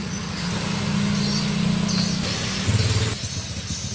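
A motorcycle going past: its engine note builds over the first second, runs steadily, then drops lower and falls away about three seconds in.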